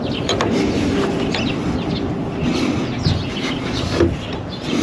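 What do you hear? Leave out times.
Light metallic clicks and clinks of two wrenches on a bolt and nut as a battery cable is tightened onto a lawn tractor's battery terminal, with birds chirping in the background.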